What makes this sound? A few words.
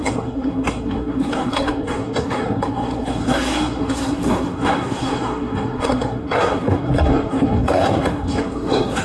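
blender parts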